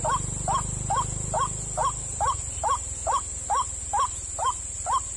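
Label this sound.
waterhen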